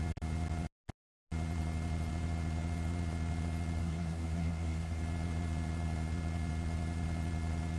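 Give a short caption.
Steady drone of a news helicopter heard from inside the cabin: an even hum of several steady tones over a noise bed.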